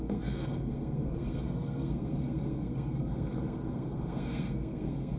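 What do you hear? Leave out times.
Eating sounds: a white plastic fork scraping and clicking in a salad bowl, with chewing, in short scattered strokes over a steady low hum.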